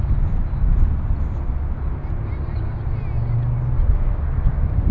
DaJia Riverside Park, Taipei City - walking in the Park
walking in the Park, Pedestrian, Traffic Sound, A lot of people riding bicycles through, Fountain
Binaural recordings, ( Proposal to turn up the volume )
Zoom H4n+ Soundman OKM II
Taipei City, Taiwan, 16 February 2014